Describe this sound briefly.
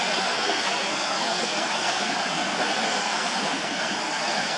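Sea waves and surf washing steadily, an even rushing noise that swells and eases a little.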